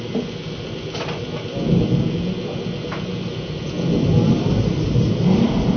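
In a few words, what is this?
traffic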